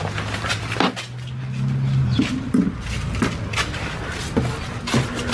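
Hard knocks and clatters of white plastic patio chairs and cardboard boxes being gripped, moved and bumped on a concrete patio, about eight separate knocks, the sharpest about a second in. A low steady hum runs under the first two seconds.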